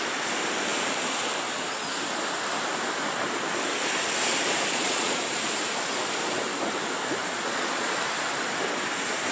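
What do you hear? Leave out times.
Small waves breaking and washing up on a sandy Gulf of Mexico beach.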